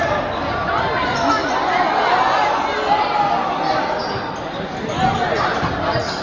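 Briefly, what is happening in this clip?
Basketball bouncing on a hardwood gym floor during play, a scatter of sharp knocks echoing around a large gym, over the chatter and voices of the crowd.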